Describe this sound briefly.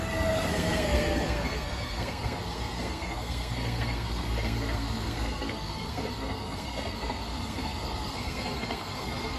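Long container freight train hauled by an EF210 electric locomotive passing at speed.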